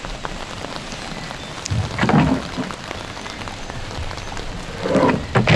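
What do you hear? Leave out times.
Light rain pattering steadily on wet paving and plastic water butts.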